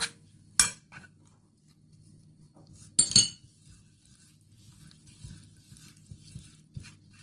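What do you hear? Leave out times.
A metal spoon clinking and scraping against a ceramic plate as a chermoula marinade of herbs, garlic, spices, lemon and oil is mixed.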